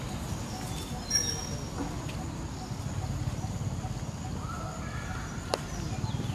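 Outdoor ambience with a steady low rumble. There is a brief, sharp high-pitched squeak about a second in, a faint short gliding animal call around five seconds, and a single sharp click just before six seconds.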